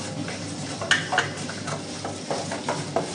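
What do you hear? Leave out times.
A spoon scraping and clinking against a ceramic plate and a steel bowl in irregular strokes, as foamed detergent mass is pushed into a small shearing machine. The machine's motor runs steadily underneath.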